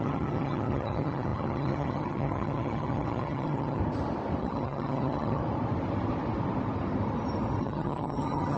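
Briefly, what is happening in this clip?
Steady road-traffic noise from a busy highway and bus lanes, the hum of many passing vehicles. A faint tone slowly rises and falls a few times over the traffic.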